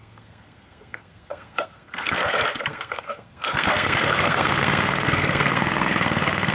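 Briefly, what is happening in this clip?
Briggs & Stratton Golden Boy 2 hp single-cylinder engine starting.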